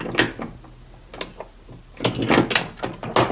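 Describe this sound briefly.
Wooden toy train cars and wooden track pieces clacking and rattling as they are handled and pushed along the track: irregular runs of knocks and clicks with short pauses.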